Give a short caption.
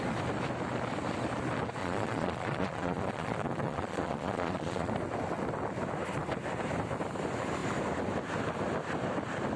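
Steady rush of wind and road noise from a vehicle moving along a highway, with wind buffeting the microphone.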